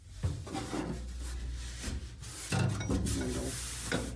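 Metal knocks and scraping as the B-25's emergency flap hand crank is fitted into its floor socket under a lifted metal cover plate. Sharp knocks come about half a second in, near the middle and near the end.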